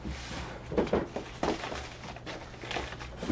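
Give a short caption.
Hands rummaging in a cardboard shipping box.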